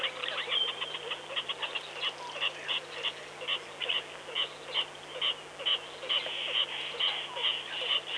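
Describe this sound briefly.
A chorus of frogs calling: many short, high calls overlapping.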